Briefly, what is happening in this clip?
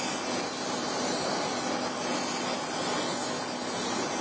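Helicopter turbine engines running steadily: a broad rushing noise with a thin, steady high-pitched whine over it.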